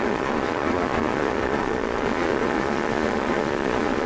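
Steady room noise in a small room: an even, unbroken hum and hiss with no speech, typical of a running ventilation or heating unit and the recording's own noise floor.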